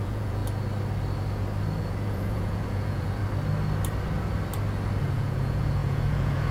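Steady low electrical hum with faint hiss: the microphone's background noise, with three or four faint clicks.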